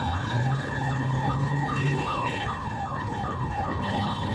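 Fire engine siren: a quick falling sweep repeated about two and a half times a second, over a second long tone that slowly rises and then holds. A low steady hum runs underneath.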